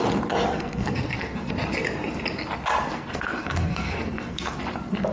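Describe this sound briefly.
Close-miked chewing and slurping of braised pork belly and rice.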